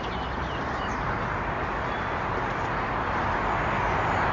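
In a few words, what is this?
outdoor ambience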